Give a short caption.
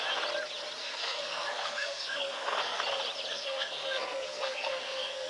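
Many small birds chirping and calling over one another, over a steady hum.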